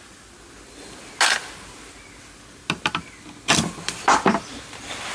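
Small hand-tool handling sounds: a screwdriver and small screws clicking and knocking against a metal airsoft gearbox shell. One sharp clack comes about a second in, then a quick run of clicks and knocks a few seconds later.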